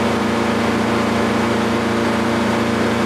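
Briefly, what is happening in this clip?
The sawmill's engine running at a steady speed, with an even, unchanging hum.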